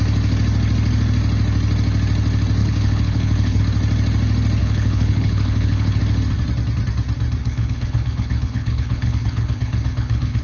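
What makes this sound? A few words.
motorcycle engine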